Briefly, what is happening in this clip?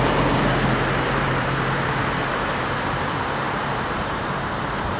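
Steady outdoor background hiss.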